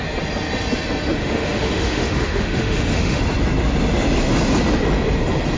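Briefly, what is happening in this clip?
CSX freight train of tank cars and covered hoppers rolling past, loud and steady: steel wheels rumbling on the rails with a regular clickety-clack over the rail joints.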